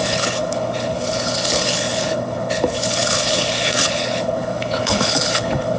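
Metal bench scraper rubbing buttercream smooth against the side of a cake turning on a cake turntable, a soft scraping in long strokes with short pauses between them. A single sharp knock about four and a half seconds in.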